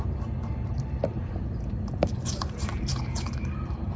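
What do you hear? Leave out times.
A rabbit chewing a piece of fruit.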